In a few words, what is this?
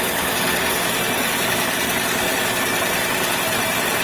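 sewing machine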